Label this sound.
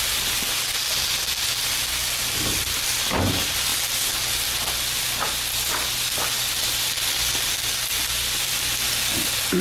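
frying meat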